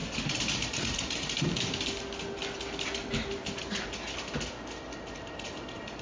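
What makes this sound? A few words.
dog claws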